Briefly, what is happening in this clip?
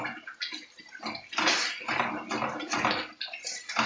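A spoon stirring thick, moist sweet-potato halwa in an iron kadhai, scraping the pan and working through the wet mixture.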